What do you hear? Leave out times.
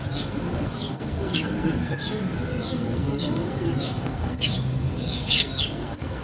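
A bird chirping over and over.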